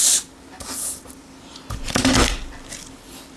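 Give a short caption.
Garlic cloves crushed under the flat of a chef's knife blade on a wooden cutting board.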